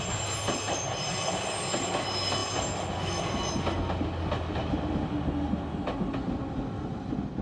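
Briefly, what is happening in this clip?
Izuhakone Railway 3000 series electric train passing.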